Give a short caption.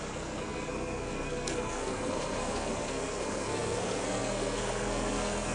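Magirus-Deutz six-wheel tipper truck's air-cooled diesel engine running loud under load, its pitch climbing in several steps as it pulls away.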